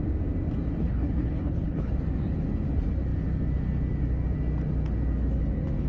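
Airbus A321 on its takeoff roll, heard from inside the cabin: a loud, steady rumble of the engines at takeoff thrust and the wheels on the runway, with a thin steady whine above it.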